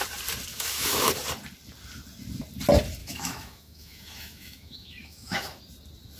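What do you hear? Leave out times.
Cookware being handled as fried fish wrapped in banana leaf is tipped from a wok onto a steel plate.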